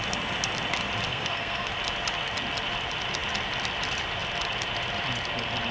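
HO scale model freight train of loaded coal hoppers rolling past close by, wheels clicking irregularly over the track joints above a steady rolling hum.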